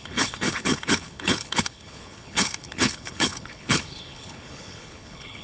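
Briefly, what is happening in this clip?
Ferro rod scraped hard and repeatedly with a striker.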